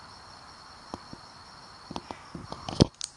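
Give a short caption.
Crickets chirring steadily in the background of a night-time outdoor scene.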